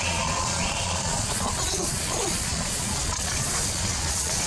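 Macaque monkeys calling: a short squeal right at the start and a few brief cries about one and a half seconds in, over a steady low background noise.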